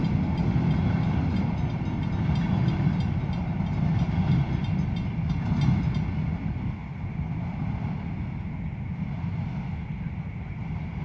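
Empty covered hopper cars of a freight train rolling away on the rails: a low rumble with a few clanks, fading steadily as the train recedes.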